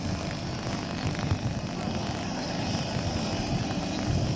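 Electric scale model Bristol Beaufighter in low flight, its onboard sound generator playing a twin radial-engine rumble over the whirr of its propellers. The sound grows a little louder as the model comes closer.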